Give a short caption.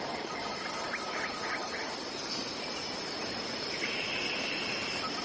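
Tropical forest ambience: a steady high insect drone over a hiss.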